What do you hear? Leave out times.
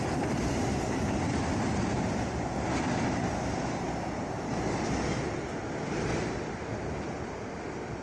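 R32 subway train pulling out of the station and passing on an elevated steel structure.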